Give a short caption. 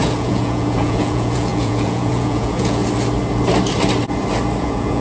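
Steady low hum of restaurant kitchen equipment, with scattered sharp clicks and knocks of containers and lids being handled.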